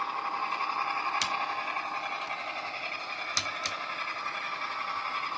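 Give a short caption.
Dapol Class 68 model diesel's DCC sound decoder playing JMC's Class 68 engine sound through a pair of small megabass speakers: a steady engine drone under power as the model runs.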